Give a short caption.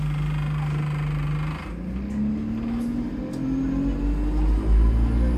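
Bus SE64's engine running steadily.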